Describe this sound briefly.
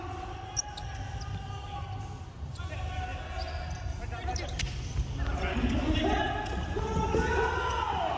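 Futsal match play on an indoor wooden court: repeated ball kicks and thuds and players' footfalls.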